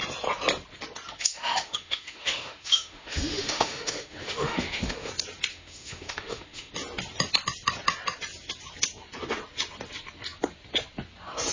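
Eating sounds: crayfish shells cracking as they are peeled by hand, utensils clicking against plates and a glass, and chewing and slurping of noodles, a continuous run of sharp clicks and smacks.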